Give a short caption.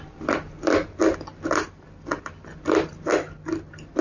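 Close-up crunching and chewing of hard grey slate pieces in the mouth.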